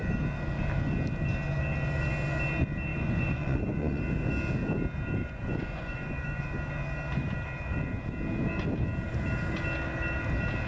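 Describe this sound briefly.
A diesel train running out of sight: a steady low rumble with several steady tones held throughout.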